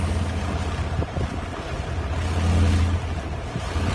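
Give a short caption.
Small three-bladed wind turbine spinning fast in strong wind, its blades giving a low drone like an airplane or helicopter overhead, swelling and fading several times.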